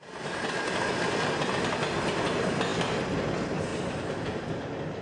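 New York City subway train passing along an elevated line: a steady noise of wheels on rails that cuts in suddenly and fades away near the end as the train clears the station.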